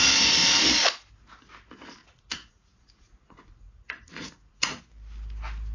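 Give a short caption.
Cordless drill running in separate runs while drilling through a wooden block.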